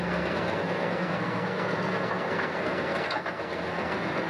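Pro Stock pulling tractor's diesel engine idling steadily while hooked to the sled at the start line, with a single short knock about three seconds in.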